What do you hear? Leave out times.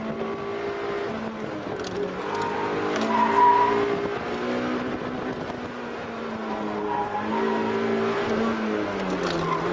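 Toyota Corolla AE86's four-cylinder engine under hard driving, heard from inside the cabin, its revs rising and falling again and again through the corners.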